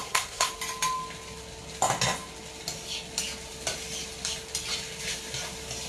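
A metal spatula scraping and clicking against a 32 cm stainless steel wok as soaked glutinous rice is stir-fried with soy sauce, with a light sizzle. The clicks come irregularly throughout, over a faint steady hum.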